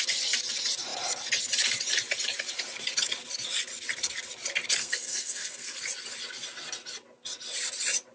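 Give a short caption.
A dye-wet shop towel rubbed over the quilted maple top of a guitar body while wiping on a coat of yellow dye.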